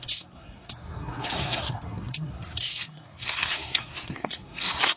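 Metal hand tools and hardware clinking and rattling in a series of short bursts as bolts are fitted on a newly installed AC compressor.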